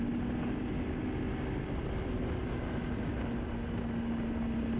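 2009 Yamaha Vector snowmobile's four-stroke three-cylinder engine running steadily under way at cruising speed, its low drone wavering briefly a second or two in and then holding even.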